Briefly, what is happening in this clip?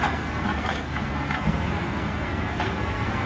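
Diesel engines of port cranes and heavy vehicles running steadily.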